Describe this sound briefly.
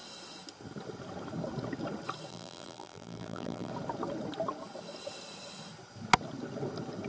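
Scuba diver breathing through a regulator underwater.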